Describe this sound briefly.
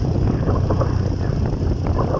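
A vehicle travelling along a road, its engine and road noise a steady low drone, with wind buffeting the microphone.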